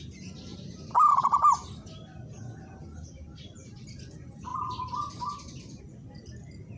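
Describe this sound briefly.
Zebra doves (perkutut) cooing.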